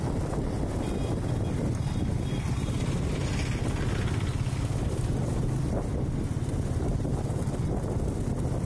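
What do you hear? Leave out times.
Motorcycle engine running steadily at riding speed, heard from the rider's seat with a constant low hum under road and wind noise.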